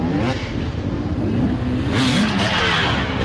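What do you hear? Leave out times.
Enduro dirt bike engine revved up and let fall again and again with sharp blips of the throttle.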